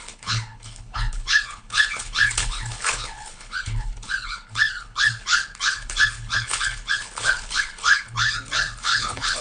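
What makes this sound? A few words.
dog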